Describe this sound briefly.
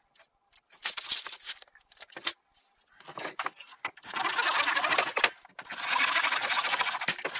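Handsaw cutting through a grey PVC drain pipe held in a wooden miter box: a short start, a brief pause.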